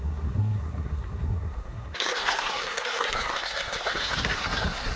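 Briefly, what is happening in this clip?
Wind buffeting the microphone.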